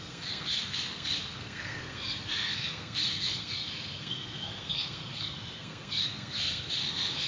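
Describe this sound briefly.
Birds chirping and squawking, many short calls overlapping throughout, over a low steady background rumble.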